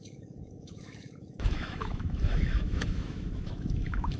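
Wind buffeting the microphone, starting abruptly about one and a half seconds in and staying loud, over faint sounds of water.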